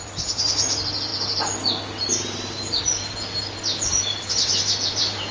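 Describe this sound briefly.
Small birds singing outdoors in quick, repeated high chirping phrases over a steady low hum.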